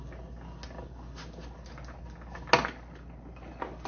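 A Stampin' Cut & Emboss die-cutting machine being hand-cranked, its acrylic plates rolling through with faint clicking. Nearly three seconds in comes a sharp plastic clack, followed by lighter knocks as the plates are handled.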